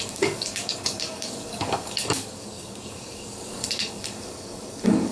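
Panch phoron seeds and a dried red chilli spluttering in hot oil in a kadai: irregular sharp pops and crackles. Two dull knocks, about half a second and about four and a half seconds in.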